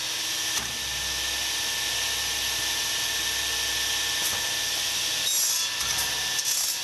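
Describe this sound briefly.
An industrial machine running steadily with a constant hum and hiss, with a louder scraping, sawing-like noise several times as material is worked through it.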